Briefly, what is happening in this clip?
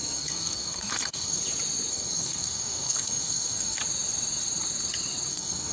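A steady, high-pitched chorus of insects shrilling in the forest. Occasional faint clicks and taps sound over it.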